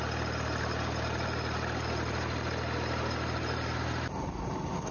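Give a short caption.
An engine running steadily at constant speed.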